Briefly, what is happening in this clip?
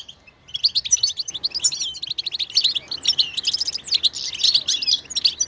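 Several European goldfinches twittering: a dense, unbroken stream of fast chirps and trills, with short pauses about a quarter and half way through. These are the group twittering calls of mating and breeding readiness.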